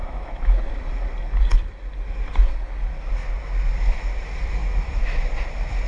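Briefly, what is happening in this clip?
Wind rushing and buffeting over a helmet-mounted action camera's microphone at downhill skateboarding speed, with a low rumble of wheels rolling on asphalt.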